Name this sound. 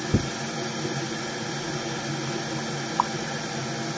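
hand tools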